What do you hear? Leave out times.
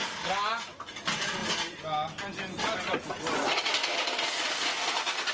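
Metallic clinking and rattling of tools at a rally car's wheel during a service-park wheel change, with brief voices in between.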